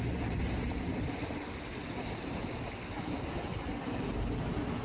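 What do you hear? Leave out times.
Steady outdoor noise of wind rumbling on a phone microphone, with a background hum of traffic.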